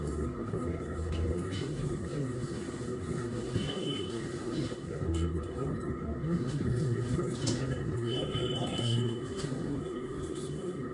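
Fingers mixing and mashing soft boiled rice on plates, small wet squishing sounds with faint clicks, over a steady background hum.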